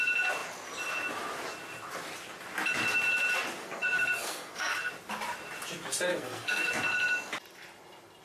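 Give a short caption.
Cotton bedsheets rustling and flapping as they are shaken out and spread over a person lying down. Through it a high, steady tone sounds again and again in short pulses, in groups of two or three.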